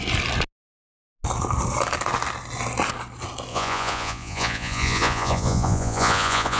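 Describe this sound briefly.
Plastic packaging crinkling and rustling as it is handled by hand: cellophane wrapping and a thin black plastic bag, with irregular crackles and one sharper crunch.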